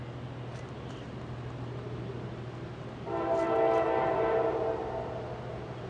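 Norfolk Southern freight locomotive's air horn sounding one blast of about a second and a half, starting about three and a half seconds in, as the train approaches: a chord of several notes sounding together.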